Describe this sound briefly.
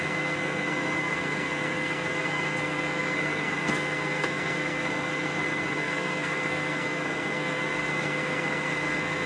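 Freightliner garbage truck's diesel engine idling steadily, with a constant high whine over the low engine hum.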